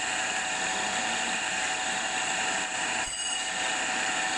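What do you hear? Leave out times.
Electric grinding machine running, its abrasive wheel grinding a spinning metal ring, a steady whine and hiss with many high tones throughout.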